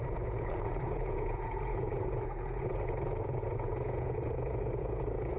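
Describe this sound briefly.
Racing kart engine running hard at racing speed, heard from a camera mounted on the kart. The sound stays steady and loud throughout the laps.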